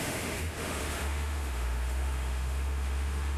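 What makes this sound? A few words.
truck engine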